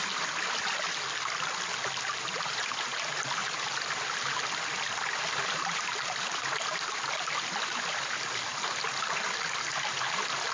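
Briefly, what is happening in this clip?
Shallow rocky forest stream rushing and trickling over stones.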